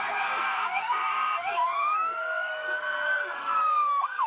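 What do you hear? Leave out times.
Several fire truck and ambulance sirens sounding at once as the vehicles pass, slow wails and fast yelps overlapping.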